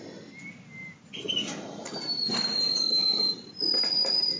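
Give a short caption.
A canary bathing in a clip-on plastic bird bath: water splashing and wings fluttering in bouts, with short high chirps and whistled notes scattered throughout.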